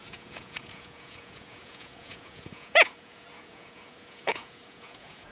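Soft, irregular strokes and scrapes of a brush working through the long hair of a Highland bull's tail. They are broken by two short, high-pitched yelps about a second and a half apart.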